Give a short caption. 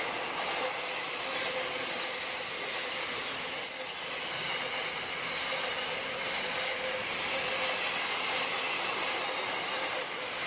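Container wagons of a long freight train rolling past close by, the wheels running on the rails with a steady whine and squeal.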